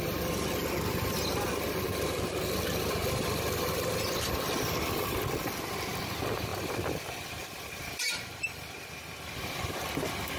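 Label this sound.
truck engine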